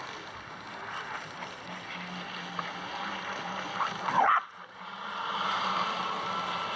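Two electric RC jet boats on LiPo power running flat out across a pond, heard from the bank as a thin, steady high whine that grows louder a little past halfway. Just before the whine swells there is one short, loud sound that rises and falls quickly in pitch.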